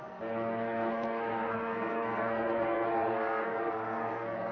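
A ship's horn sounding one long, steady blast with a low note and many overtones, starting about half a second in.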